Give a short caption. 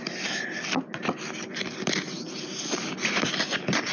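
Paper playing cards handled close to the microphone: irregular snaps, clicks and scraping as the cards are moved and rubbed.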